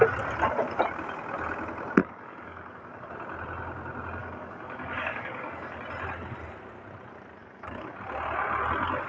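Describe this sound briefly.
Russian-made tractor's diesel engine running while its front loader bucket scoops broken bricks.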